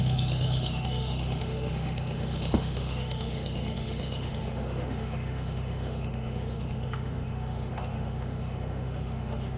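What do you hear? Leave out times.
Small fishing boat's engine running steadily at low speed, with water rushing and splashing along the hull.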